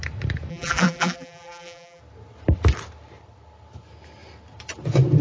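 Scattered clicks, taps and rattles of small hard tools and parts being handled, with two sharp knocks about two and a half seconds in and a burst of clatter near the end.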